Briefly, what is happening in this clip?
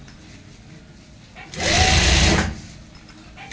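Industrial sewing machine stitching through quilted bag fabric in short stop-start runs.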